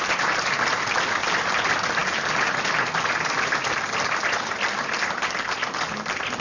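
Audience applause: many hands clapping steadily, easing off a little near the end.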